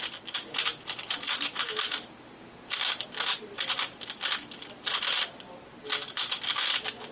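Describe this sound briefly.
A QiYi Valk 3 speedcube being turned at full speed in a timed solve.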